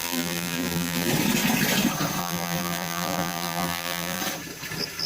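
Water running or gushing, starting suddenly and easing to a quieter flow about three-quarters of the way through.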